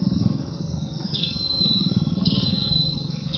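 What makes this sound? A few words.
serval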